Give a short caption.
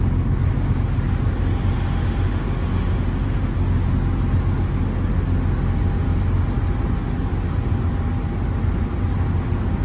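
Steady low rumble of heavy engines, with faint steady whining tones above it.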